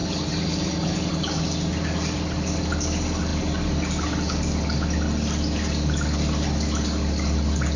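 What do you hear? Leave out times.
Reef aquarium water circulation: a steady trickle with many small drips and splashes over a steady hum from the tank's pumps.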